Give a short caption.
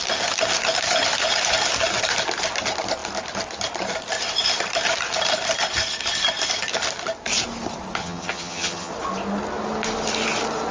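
A utensil mixing ingredients in a bowl.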